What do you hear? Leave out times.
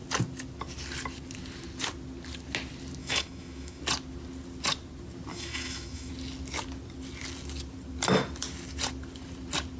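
Slime being squished and kneaded by hand into fake snow granules in a glass dish.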